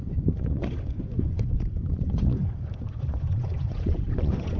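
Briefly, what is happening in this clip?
Steady wind rumble on the microphone over water moving against a kayak hull, with scattered short splashes and knocks as fish and gear are handled on board.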